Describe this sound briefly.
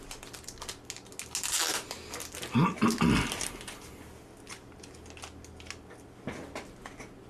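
A sealed UFC Chrome Delight trading-card box being opened by hand: intermittent crinkling and tearing of its wrapping and cardboard.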